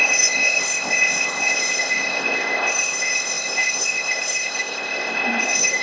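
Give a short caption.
Reverberant indoor pool hall during a swimming race.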